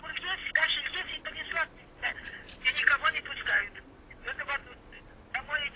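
Speech heard over a telephone: a voice talking on the other end of a call, sounding thin through the phone.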